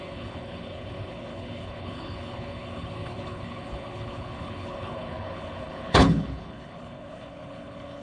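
A steel lathe-base cabinet door shut with a single loud bang about six seconds in, over a steady hum with faint steady tones.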